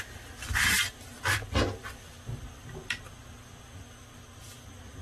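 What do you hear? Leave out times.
Cardstock paper envelopes rustling and sliding against each other as they are handled.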